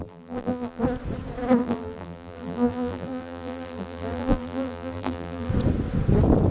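Swarm of honeybees buzzing around an opened hive, the drone wavering in pitch, with a few sharp knocks as the hive's wooden frames and boxes are handled. Near the end, wind noise rushes over the microphone.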